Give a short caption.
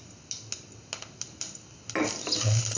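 Cumin seeds in hot oil in a stainless-steel pan.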